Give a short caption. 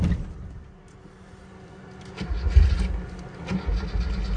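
Lada Niva engine on a sand climb.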